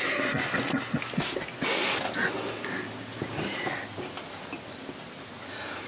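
A knife clinks and taps against a glass baking dish as brownies are cut. There is a sharp clink at the start, a quick run of light taps over the next second and a half, and a short rush of noise about one and a half seconds in. Then the cutting goes on faintly.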